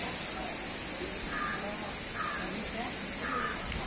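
Three short bird calls about a second apart, faint over a steady background hiss.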